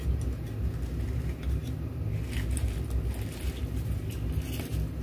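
Handheld lime squeezer pressing half a lime over a bowl: faint squishing with a few light clicks.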